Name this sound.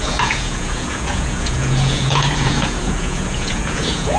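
spoon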